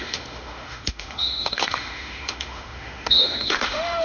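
Several sharp smacks at irregular intervals, like hands striking football pads, over faint background voices.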